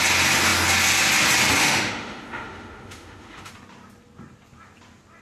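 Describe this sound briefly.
Cordless drill run in three bursts against a galvanised steel stable frame, fixing a sliding-door track in place.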